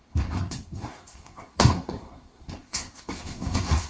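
A cardboard collector's box handled and set down on a wooden table: a few short knocks and rustles with quiet gaps between them.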